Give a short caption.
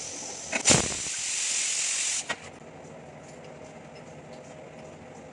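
Steady steam hiss from a pressure cooker on a gas stove.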